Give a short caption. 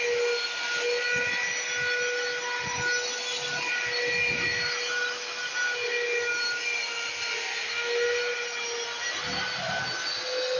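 Electric long-handled drywall sander with a dust-extraction hose running at a steady high whine while sanding a wall, with scattered low knocks.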